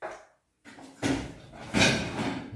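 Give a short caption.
Kitchen clatter from cooking at the stove: scattered knocks and scrapes of cookware and a wooden spatula on a pan.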